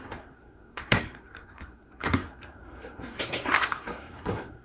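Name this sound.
rivets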